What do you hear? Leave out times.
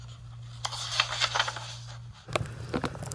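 Wood fire crackling with scattered sharp pops over a low steady hum.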